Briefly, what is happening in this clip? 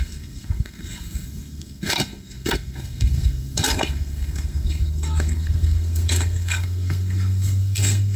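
Metal shovel blade digging into stony earth.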